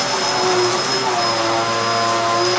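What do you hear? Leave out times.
Dyson DC04 bagless upright vacuum cleaner running steadily, a motor hum with a constant high whine, its tone shifting as the head is pushed over the rug toward the dirt pile.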